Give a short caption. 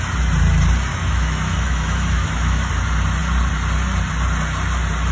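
Small engine of a house-washing pump rig running steadily.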